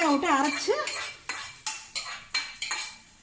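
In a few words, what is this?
cooking pan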